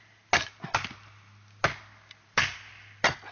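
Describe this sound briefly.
Axe splitting firewood on a wooden chopping stump.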